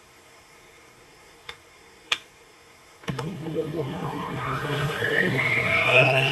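Two faint clicks, then about three seconds in the stepper motor of a CNC rotary axis starts and spins up its four-jaw chuck: a whine of several tones rising steadily in pitch and growing louder as the motor accelerates toward 260 RPM.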